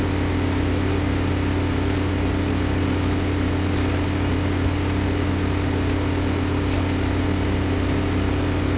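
Steady low hum with a faint hiss and a few faint ticks: background noise with no distinct event.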